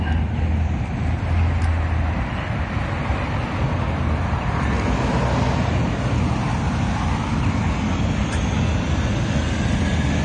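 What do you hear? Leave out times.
Steady city street traffic noise: passing cars with a constant low rumble.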